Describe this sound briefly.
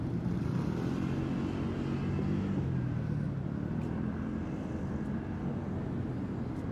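City road traffic: car engines running steadily as vehicles drive past, their pitch rising and falling as they go by.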